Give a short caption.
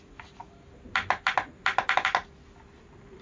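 Typing on a Gamakay LK67 mechanical keyboard fitted with Gamakay Phoenix linear switches.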